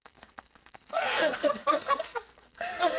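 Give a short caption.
A small group of people laughing and shrieking with delight.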